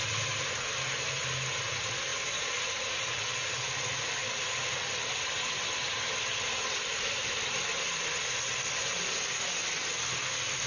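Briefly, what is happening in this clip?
Onions, ginger-garlic paste and tomatoes frying in oil in an aluminium pot, a steady sizzle, as the masala is stirred with a wooden spoon.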